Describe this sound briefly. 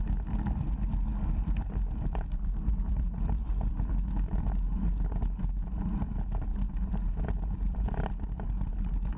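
Mountain bike riding fast down a dirt trail: a steady rumble of wind buffeting the microphone and tyres on the ground, with frequent rattles and knocks from the bike over bumps.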